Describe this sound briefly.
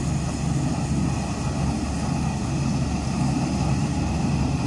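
Preet 949 crawler combine harvester running while cutting paddy: its four-cylinder engine drones steadily, with thin high whines from the machinery above it, growing gradually louder as the machine comes closer.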